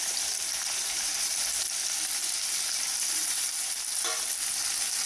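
Drumstick pieces and freshly added chopped tomatoes sizzling in oil in a pan, a steady frying hiss. A single sharp click about three and a half seconds in.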